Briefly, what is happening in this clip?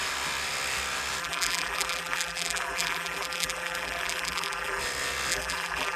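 Ryobi brushless impact drivers hammering steadily under heavy load, driving 10-inch by 3/4-inch lag screws into wood with no pilot hole. A continuous rapid impact rattle that never lets up.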